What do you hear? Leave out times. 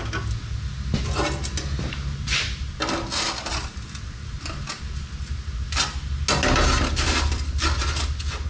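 Scratchy strokes of a pen drawn along a metal straightedge bar across a steel plate, with the bar sliding and scraping on the plate between strokes.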